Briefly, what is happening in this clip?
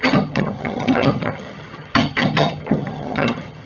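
Metal lathe's chuck and headstock gears turned by hand in short strokes while a new threading die cuts a thread on the workpiece.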